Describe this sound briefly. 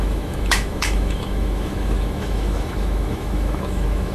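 Crisp fuchka (pani puri) shells cracking and crunching as they are broken open and eaten, with wet chewing. A few sharp cracks stand out.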